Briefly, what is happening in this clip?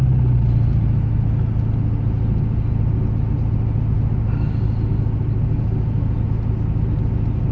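Truck engine heard from inside the cab, revving up as it pulls away, its pitch climbing, dipping briefly and climbing again before falling back.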